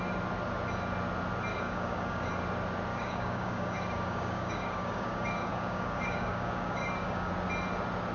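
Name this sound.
train bell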